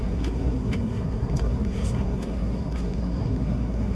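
A person chewing and eating with the fingers: short, scattered mouth clicks and smacks over a steady low rumble.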